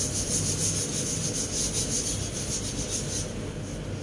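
Whiteboard eraser wiped rapidly back and forth across a whiteboard: a faint, rhythmic rubbing of about five or six strokes a second that stops about three and a half seconds in.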